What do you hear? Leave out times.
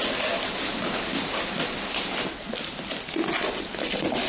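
Small scratches, taps and rustles of a cardboard box being handled while its packing tape is slit open with a small blade.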